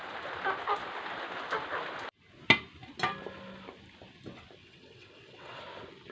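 Wood cooking fire and a pot of corn boiling: a steady hiss, then two sharp clanks about two and a half seconds in, then quieter bubbling from the open pot.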